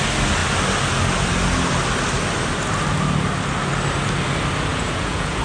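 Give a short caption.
Steady outdoor background noise: a low rumble and hiss.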